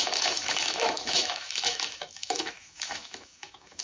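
Packaging crinkling and rustling as a perfume box is opened by hand. The rustling is dense for the first two seconds, then thins to a few scattered light clicks.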